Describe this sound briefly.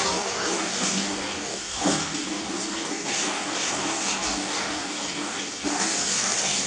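Irregular splashing and sloshing of water as a pillow is scrubbed by hand in a metal basin of soapy water.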